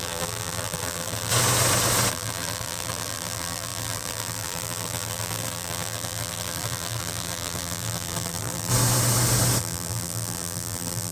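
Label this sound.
diesel engine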